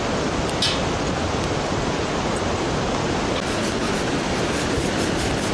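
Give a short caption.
Steady, loud rushing noise with no pitch or rhythm.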